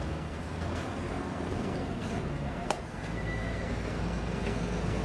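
Steady rush of an electric fan blowing air over a charcoal grill to liven the coals, with a few sharp clicks from the metal grill.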